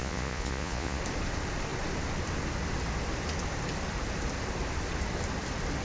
Rain sound2
愛知 豊田 rain